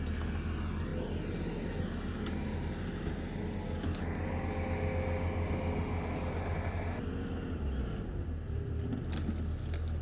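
Compact track loader (skid steer) engine running steadily, with a few sharp knocks and rattles from debris being moved.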